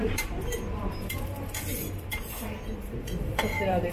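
Two steel teppanyaki spatulas clinking and scraping against the steel griddle while pressing and shaping a mound of fried rice: a few sharp metallic clicks spaced irregularly, about a second apart.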